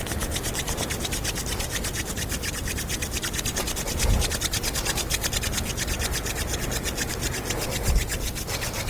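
Bare palms rubbed briskly back and forth against each other to warm them, a soft, fast, steady swishing of many strokes a second.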